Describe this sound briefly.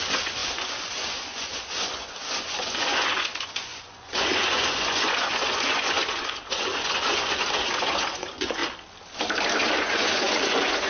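Ice cubes poured from plastic bags into two hard-sided coolers, clattering and rattling onto plastic water bottles and the coolers' liners in long pours broken by short pauses.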